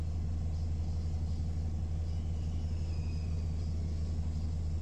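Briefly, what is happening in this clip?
Bus running with a steady low engine drone, heard from inside the passenger saloon. A few faint high whines slide down in pitch over it.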